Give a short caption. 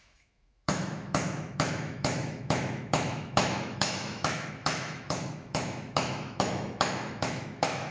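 A hatchet chopping bundles of tow fibre against a wooden chopping stump, cutting it short for fresco plaster.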